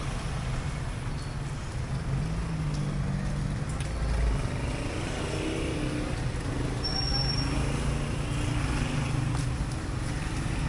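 Street traffic: vehicle engines running steadily, with faint voices in the background and a short high-pitched tone about seven and a half seconds in.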